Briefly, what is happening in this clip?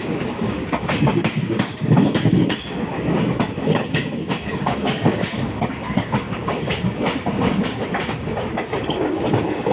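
Janshatabdi Express train running, with a steady rumble and the clickety-clack of wheels over rail joints.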